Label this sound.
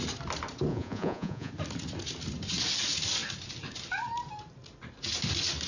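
dog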